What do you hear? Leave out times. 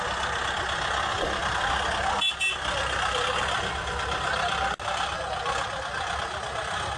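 Kubota tractor's diesel engine running steadily as the tractor drives slowly, against a background of crowd chatter.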